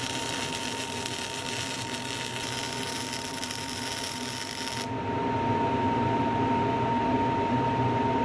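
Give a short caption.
MIG welder arc crackling as a steel collar is welded onto a shaft, in two runs.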